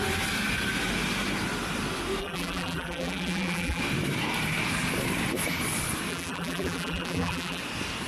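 Street ambience with the low engine rumble of a motor vehicle, a little louder in the first half and easing off in the second, with faint voices in the background.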